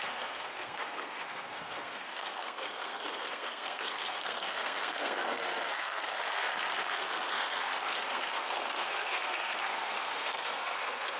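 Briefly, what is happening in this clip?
Model train running past on garden railway track: the coaches' wheels rolling and clicking over the rail joints.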